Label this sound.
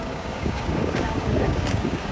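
vehicle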